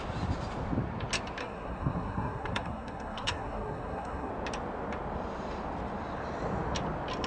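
Light metallic clicks, about a dozen scattered irregularly, as wheel bolts are threaded by hand into an alloy wheel, over a steady low rumble of outdoor background noise.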